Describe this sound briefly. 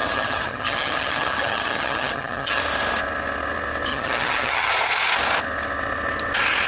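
Airbrush spraying opaque white acrylic base coat onto wooden crankbaits.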